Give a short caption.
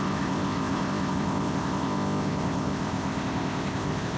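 Diesel engines running steadily and loudly in a fishing boat's engine room.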